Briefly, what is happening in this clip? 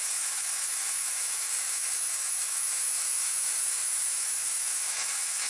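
Angle grinder running steadily while grinding steel to clean up welded joints, a constant grinding hiss with a faint steady whine of the motor.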